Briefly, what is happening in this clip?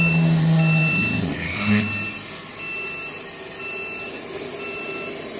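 Hydraulic bladder curing press opening.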